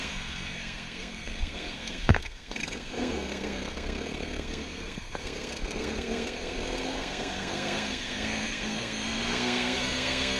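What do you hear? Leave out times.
Enduro motorcycle engine running under changing throttle, its pitch rising and falling as it is ridden off-road.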